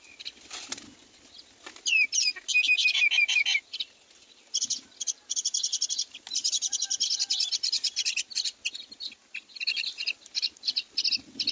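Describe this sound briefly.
Myna nestlings calling from the nest in several short bursts of rapid, high notes. This is the begging of chicks waiting to be fed.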